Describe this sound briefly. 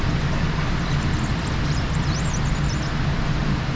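Scattered sharp clicks and taps of a tucking tool and clear paint protection film being handled around a car's side mirror, over a steady low hum.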